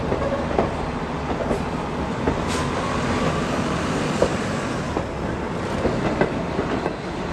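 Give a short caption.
Passenger coaches rolling past close by, their wheels rumbling and clicking over the rail joints in a steady clickety-clack.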